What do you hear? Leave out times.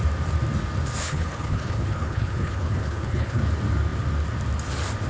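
Steady low rumble of a Metra Rock Island commuter train heard from inside the passenger coach, with a faint steady high tone and scattered sharp clicks from the track.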